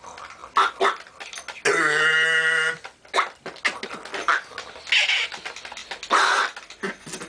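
Improvised mouth and breath sounds made into cupped hands: short, irregular sputters and clicks, broken about a third of the way in by one steady held tone lasting about a second.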